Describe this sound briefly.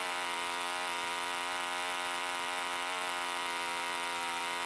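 1945 Rocket Victor .45 two-stroke spark-ignition model engine running steadily at about 5,000 to 5,500 rpm on a 13x6 wooden propeller.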